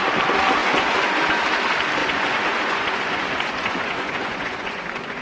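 Large arena audience applauding, a dense patter of many hands clapping that fades away toward the end.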